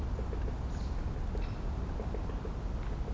an open space in the forest. winter ambience, a pair of joggers passing by (sony d50)
Suchy Las, Poland